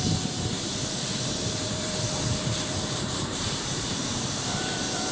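Keihan 6000 series electric train standing at the platform, its onboard equipment running with a steady hiss over a low rumble. Faint steady tones sit under the noise, with a higher one joining about four and a half seconds in.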